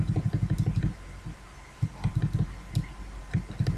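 Computer mouse scroll wheel clicking, a fast run of about ten clicks a second for just over a second, then a few shorter scattered runs of clicks.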